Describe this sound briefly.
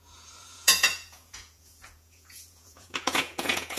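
Ceramic plates and a bowl knocking and clattering as they are handled and set down.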